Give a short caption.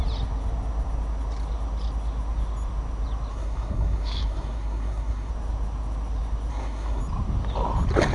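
Wind rumbling on the camera's microphone.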